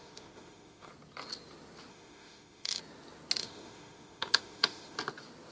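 About a dozen light, irregular clicks and taps of a small screwdriver and tiny screws as screws are taken out of a Toshiba P50 laptop's plastic bottom cover.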